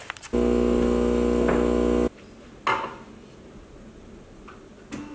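Countertop coffee machine humming loudly and steadily for almost two seconds, then cutting off suddenly, followed a moment later by one sharp clack at the counter.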